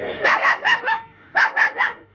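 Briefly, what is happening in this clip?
A dog barking in quick runs of three or four barks, with short pauses between the runs.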